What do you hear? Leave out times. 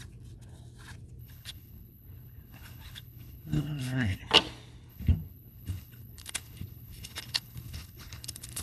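A foil baseball card pack being torn open by hand.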